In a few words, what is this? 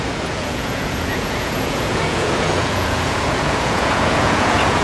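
traffic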